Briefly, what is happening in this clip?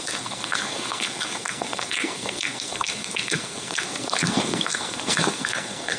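Boston terrier chewing a walnut and smacking her lips.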